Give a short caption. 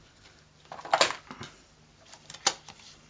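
Stamping supplies being handled on a craft desk: a clear photopolymer stamp and its plastic stamp case tapped, clicked and shuffled.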